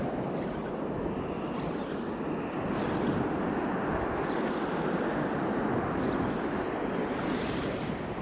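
Ocean surf washing in at the shoreline, a steady rush, with wind buffeting the microphone.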